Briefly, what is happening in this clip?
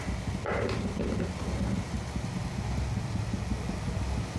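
Water and tea leaves boiling in an aluminium saucepan on a gas burner, a steady bubbling with a few sharp knocks.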